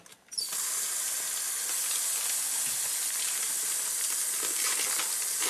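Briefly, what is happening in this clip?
A few light clicks and rustles.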